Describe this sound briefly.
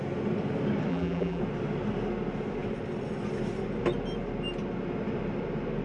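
Farm loader's diesel engine running steadily, heard from inside the cab as it lowers a round straw bale into a straw chopper.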